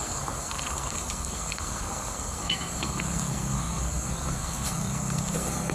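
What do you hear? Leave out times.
A steady, high insect drone, with a few short, sharp clicks over it.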